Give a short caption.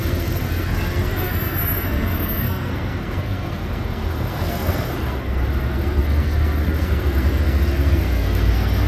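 Street traffic.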